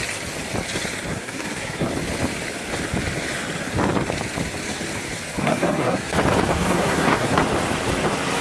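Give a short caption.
MH-60R Sea Hawk helicopter's rotor and turbine noise, first heard from outside as it hovers and flies off.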